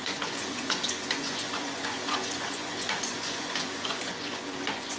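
Light, irregular clicks of a spoon against a plastic jug as thin sour-cream sauce is poured and scraped out of it into a baking dish, over a faint steady hum.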